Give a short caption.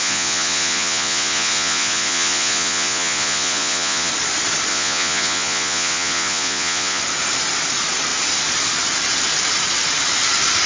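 Several Märklin H0 model trains running at once on pressed-steel M-track: a steady rolling rattle of wheels on the track mixed with the whir of the locomotive motors.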